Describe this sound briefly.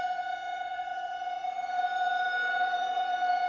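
Federal Signal 2001-SRNB rotating outdoor warning siren sounding a steady full-alert tone.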